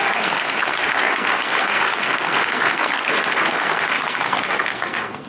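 Audience applauding, a dense clapping that dies away about four and a half seconds in.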